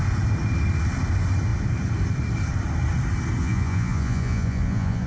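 Boeing C-17 Globemaster III's four Pratt & Whitney F117 turbofan engines running at takeoff thrust during the takeoff roll: a loud, steady jet rumble with a thin, steady high whine.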